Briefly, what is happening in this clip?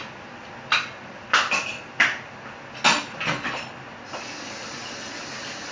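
Kitchen dishes and cutlery clinking and knocking on a countertop in irregular clatters, with a few sharp, louder knocks among them.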